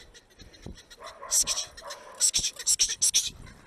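Small black-and-white dog yelping and whining excitedly in a string of short, high bursts, starting about a second in, while held by its collar before the chase.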